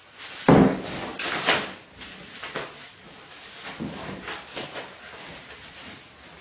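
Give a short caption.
Packing paper and foam wrap crinkling and tearing as a new bike is unwrapped, with irregular knocks and clunks from handling the parts.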